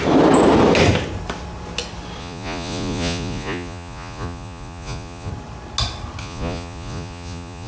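Rustling handling noise, then light, irregular metal clicks and taps as a screwdriver works in a VW 34 PICT carburetor body to unscrew the emulsion tube jet, with a sharper click about six seconds in.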